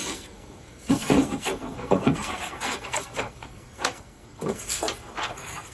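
Folded paper pennants rustling and rubbing as hands slide and adjust them along a yarn string, with a few light knocks of handling on the tabletop.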